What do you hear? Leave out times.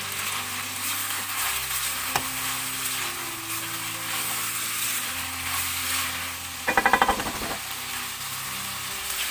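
Mutton pieces sizzling in oil and masala while a spatula stirs them in a wok.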